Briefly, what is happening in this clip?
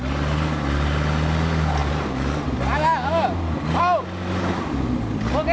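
Suzuki 4x4's engine running at low revs with small changes in pitch as the truck crawls slowly down a deep dirt rut.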